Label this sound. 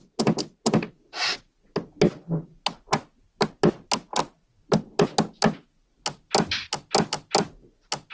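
magnetic balls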